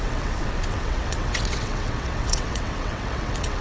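Computer mouse clicking several times, some clicks in quick pairs, over a steady low electrical hum.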